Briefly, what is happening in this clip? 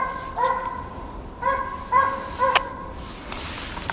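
Deer hounds baying in the distance as they work a trail.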